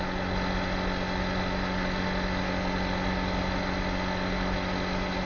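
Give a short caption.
Honda CRF250 Rally's single-cylinder four-stroke engine running at steady revs as the motorcycle rides along, its pitch holding constant.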